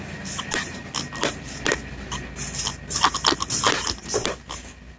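A scattered series of sharp clicks and taps, about half a dozen loud ones among many smaller ones, with light rustling between them.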